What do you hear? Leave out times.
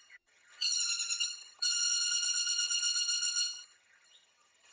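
Woodpecker calling.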